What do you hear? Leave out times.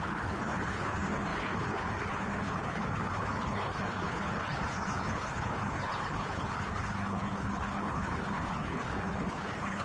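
Steady outdoor background noise with a low, even hum, and small birds chirping now and then.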